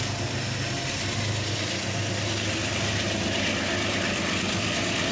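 Metro-North Genesis diesel-electric locomotive's diesel engine running with a steady, low hum, close by as the locomotive moves along the platform track.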